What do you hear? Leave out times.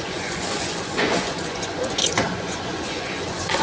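Metal spoon scraping and clinking in a plastic-bag-lined bowl as rice and bitter melon are scooped up, with a few sharp clicks.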